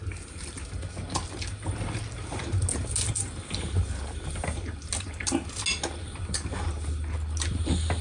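Cutlery and plates clinking at a meal table: scattered light clicks of forks and knives on crockery, the sharpest about five and a half seconds in. A steady low hum runs underneath and grows louder near the end.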